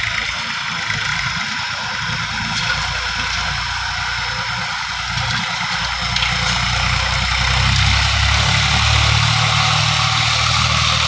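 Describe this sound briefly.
Massey Ferguson MF240 tractor's three-cylinder diesel engine running steadily under load as it pulls a disc plough through soil.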